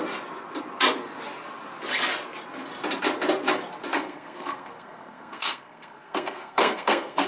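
Metal clicks and knocks from handling the inner sheet-metal cover inside a Dainichi kerosene fan heater's casing as it is being taken off. The knocks come irregularly, with the sharpest ones in the second half.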